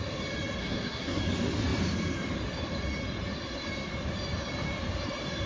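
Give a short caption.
Freight train of oil tank cars rolling past: a steady rumble of steel wheels on rail with a high, held wheel squeal and occasional sharp clicks.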